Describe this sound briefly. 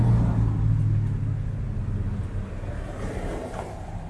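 Street traffic: a motor vehicle passes close by on a wet road.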